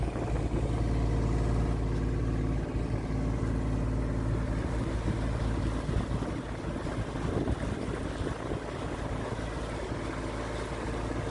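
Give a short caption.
A river ferry's inboard marine engine running steadily under way, a continuous low drone with a steady hum.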